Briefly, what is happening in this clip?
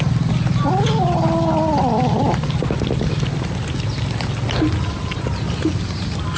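Cats crowded around a food bowl.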